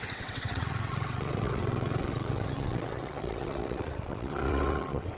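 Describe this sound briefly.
Sport motorcycle engine running at low road speed as the bike slows, with wind noise on the microphone.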